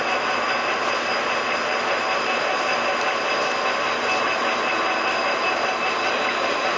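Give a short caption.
Summit 36DC heavy-duty gap-bed engine lathe running under power, its 35 hp DC drive and gearing giving a steady mechanical running noise with a couple of high, even whining tones.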